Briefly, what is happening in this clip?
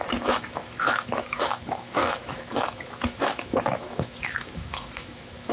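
Close-miked chewing and biting of Dubai chocolate cake: soft sponge and pistachio cream, with the toasted kadaif shreds crunching in many quick, crisp crackles.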